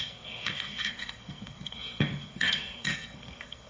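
Handling noise: a few sharp, light clicks and taps at irregular intervals, with three louder ones about half a second apart in the second half.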